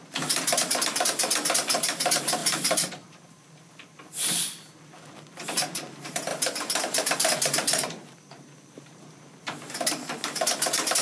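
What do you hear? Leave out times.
Tom Thumb locomotive running on compressed air, its cylinders exhausting in rapid, even chuffs with the clatter of the side rods.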